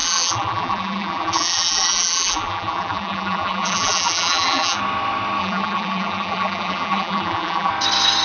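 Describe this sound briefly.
Electric grinder running steadily as excess metal is ground off a warm knife part.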